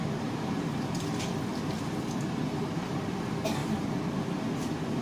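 Large wok of pork braising liquid at a hard, rolling boil on a gas burner, a steady bubbling rush, with a few short clicks scattered through it.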